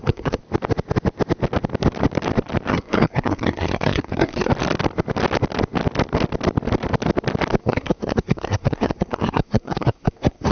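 Motorcycle ride heard from an onboard camera: wind rushing over the microphone with the engine running underneath, the loudness fluttering rapidly and irregularly.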